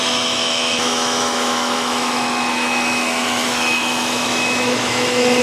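Wood-surfacing machine (a facer) running with its cutter head spinning, a steady mechanical hum and hiss that swells briefly near the end.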